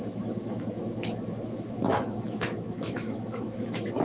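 A few sharp snaps and taps over a steady low hum, with the loudest two about two seconds in and near the end.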